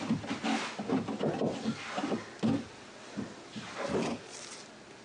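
Metal scraper scraping soaked wallpaper backing off drywall in short, quick strokes, with one sharp knock about two and a half seconds in. After that come softer rubbing sounds as a gloved hand wipes the wet wall.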